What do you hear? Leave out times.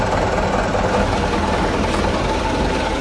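A truck engine idling steadily.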